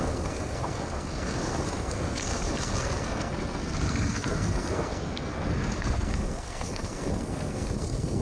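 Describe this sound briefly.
Wind rushing over an action camera's microphone as a single-speed mountain bike rolls fast over a dirt singletrack, with tyre noise and frequent short knocks and rattles from the bike going over roots and rocks.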